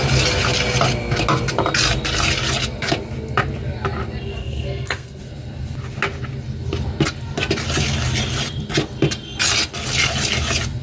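Flour being mixed by hand and with a spoon into wet ingredients in a plastic bowl: soft rubbing and scraping, with scattered sharp clicks of the spoon against the bowl.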